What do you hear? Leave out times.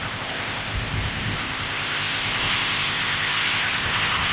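Western Maryland 1309, a 2-6-6-2 Mallet steam locomotive, approaching under power: a steady rush of exhaust and steam.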